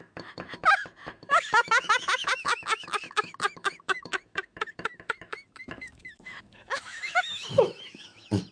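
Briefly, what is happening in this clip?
A woman and a man laughing in bouts of rapid pulses, with short gaps between.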